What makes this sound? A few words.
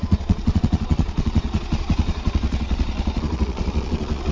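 motorcycle exhaust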